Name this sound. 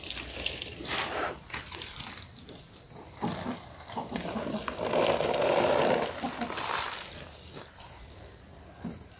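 garden hose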